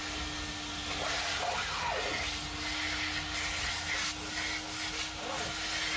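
Coin-operated car-wash upholstery shampoo and vacuum machine running: a steady hiss through the hose as its brush nozzle is worked over a cloth car seat, with a steady hum that cuts off shortly before the end.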